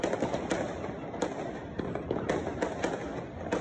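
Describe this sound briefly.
Fireworks going off all around at once.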